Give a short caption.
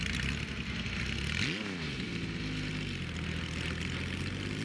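Porsche 906 race car engine being driven and revved, its pitch climbing and falling again and again as the throttle is opened and closed.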